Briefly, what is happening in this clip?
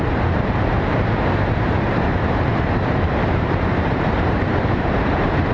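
Loud, steady wind rushing over the camera's microphone in tandem paraglider flight, a constant rumbling hiss strongest in the bass.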